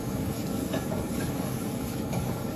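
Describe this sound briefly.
Zucchini slices sizzling in a pan on the stove, with a few light clicks as a utensil turns them over. They are cooking unevenly, some parts starting to burn.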